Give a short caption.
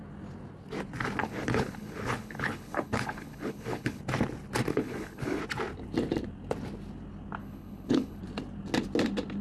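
Crisp crunching and cracking of a watermelon and its rinds being cut and broken apart, in quick irregular strokes with a couple of short pauses.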